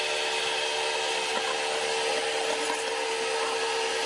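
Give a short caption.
Electric meat mincer running steadily, its motor giving a constant whine while pork chunks are pushed down the feed throat.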